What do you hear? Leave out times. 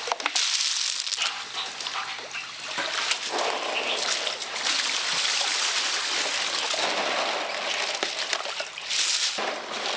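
Cockles in their shells being handled in water: a steady rain-like clatter of shells and splashing, with scattered clicks and knocks.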